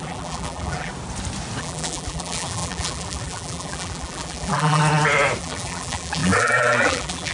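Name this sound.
sheep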